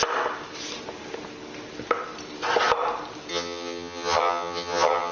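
Chef's knife cutting peeled raw potatoes into chunks on a wooden cutting board: the blade slices through with a soft hiss and hits the board in several sharp knocks about a second apart.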